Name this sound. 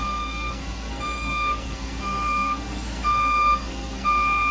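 warning beeper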